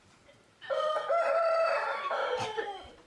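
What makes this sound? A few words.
rooster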